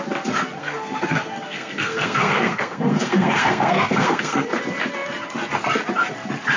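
Two Siberian huskies wrestling in play: heavy panting and short dog noises with scuffling, in irregular bursts that are loudest about halfway through.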